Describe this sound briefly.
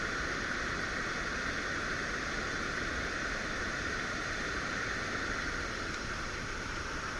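Steady rushing hiss of river water flowing.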